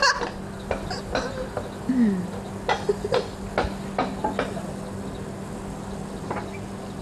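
Water spraying and splattering from a garden hose as hands are washed under it, with a scatter of sharp clicks and taps, the loudest cluster in the first half second.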